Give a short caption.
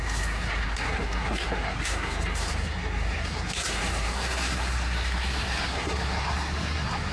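Net and handling clatter on a gravel bank.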